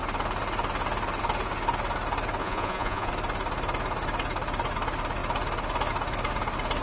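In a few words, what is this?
engine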